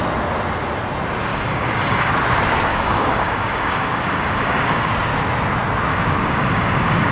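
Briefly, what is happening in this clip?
Boeing 777-300ER's GE90 jet engines on final approach, a broad rushing noise that swells and fades, mixed with passing road traffic.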